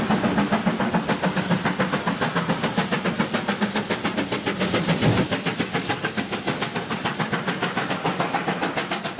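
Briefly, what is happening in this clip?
Two-cylinder BR Britannia Class 4-6-2 steam locomotive 70000 working hard to accelerate a twelve-coach train, a fast, even exhaust beat over the clatter of the coaches rolling past.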